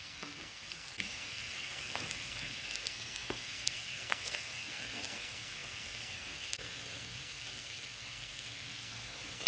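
Hot oil sizzling and crackling in a frying pan as breaded chicken nuggets fry, the sizzle growing louder about one and a half seconds in. A couple of sharp clicks near the end.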